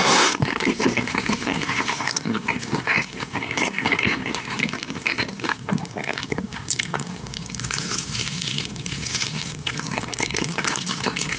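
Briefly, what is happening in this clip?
Close-miked biting and chewing of basil-pesto-coated chicken: a run of crunchy bites and moist chewing.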